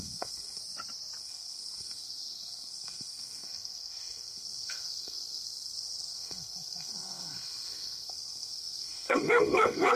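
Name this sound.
dog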